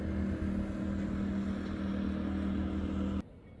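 Outboard motor of a speeding bass boat running at a steady pitch, stopping abruptly near the end.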